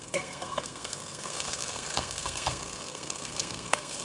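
Saba mackerel fillets sizzling on baking paper in a hot grill pan, with a few sharp clicks and scrapes from a metal spatula and silicone turner as the fillets are turned; the loudest click comes near the end.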